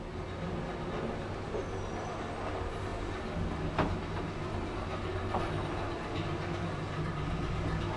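Schlieren electric traction lift car travelling between floors: a steady low hum and rumble from the car and its drive machine, with a single knock about three and a half seconds in.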